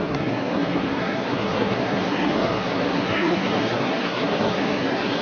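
Ocean surf breaking and washing up a sandy beach, a steady roar of wave noise, with faint voices of beach-goers in the background.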